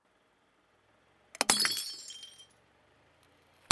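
A car tyre crushing brittle glazed ceramic, twice: a loud shattering crash about one and a half seconds in, with shards ringing and scattering for about a second, then a second crash near the end.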